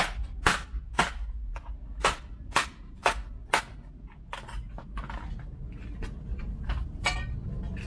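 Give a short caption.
Plastic parts of a DJI FPV drone cracking and snapping as they are broken apart by hand: a string of sharp cracks and clicks.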